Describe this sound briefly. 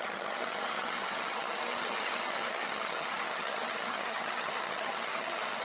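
Steady hiss of rain.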